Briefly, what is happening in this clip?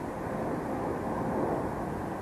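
Boeing 747-8 freighter's four GEnx turbofan engines climbing overhead and moving away: a steady rushing rumble that swells and eases slowly.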